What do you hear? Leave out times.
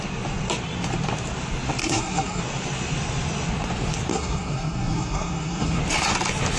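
A cardboard toy box being opened and handled, its flaps and the clear plastic tray inside rustling and crinkling in several bursts.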